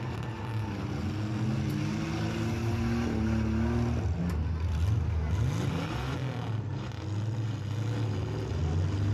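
Several compact demolition derby cars' engines revving and running together, their pitch repeatedly rising and falling as the cars accelerate and back off.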